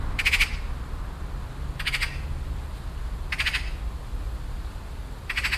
cologne, weiden, rilkestrasse, elster
elster in baum in einem garten, laut signal gebend, ein pkw fährt vorbei, das rauschen des windes in den birkenbäumen
soundmap nrw - social ambiences - sound in public spaces - in & outdoor nearfield recordings